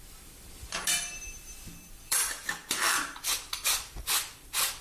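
Aluminium hand-cranked murukku press (thenkuzhal achu) being handled and assembled: a metal clink with a short ring about a second in, then a run of short scraping clicks, about two or three a second, as its threaded top is screwed onto the dough-filled cylinder.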